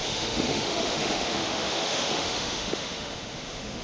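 Small waves breaking and washing up a sandy beach, the surf swelling at the start and easing off a little after about three seconds.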